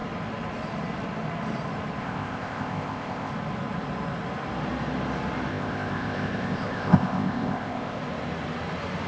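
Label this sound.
car engine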